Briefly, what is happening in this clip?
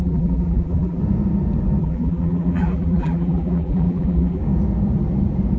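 Airbus A320-200 cabin noise while taxiing: a steady low rumble from the engines at idle and the airframe rolling, with a faint thin whine held throughout.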